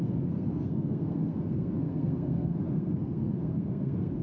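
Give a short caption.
Steady in-cabin noise of a Boeing 737-800 on approach, heard from a window seat over the wing: rushing airflow and its CFM56-7B turbofan engines making a low, even rumble that does not change.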